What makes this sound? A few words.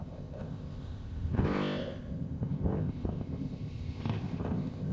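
motorcycle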